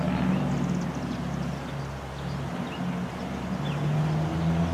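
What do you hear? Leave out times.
Engine running off-screen, a low drone whose pitch shifts several times as it grows louder.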